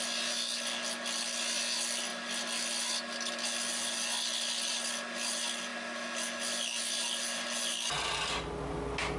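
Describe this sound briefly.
Wood lathe spinning a turkey-call blank slowly while a hand-held turning tool cuts into it: a steady scraping hiss over the lathe's hum.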